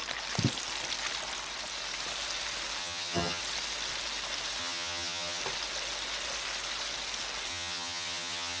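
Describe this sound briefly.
Coated chicken pieces deep-frying in hot oil.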